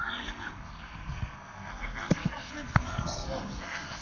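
Footballers shouting and calling to each other during play, with a few thuds of a football being kicked.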